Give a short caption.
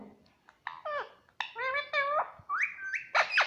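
Indian ringneck parakeet chattering.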